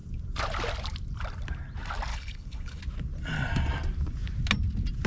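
A hooked bass splashing at the surface and swung up out of the water, with short bursts of water sloshing and dripping over a steady low rumble. A sharp knock comes near the end.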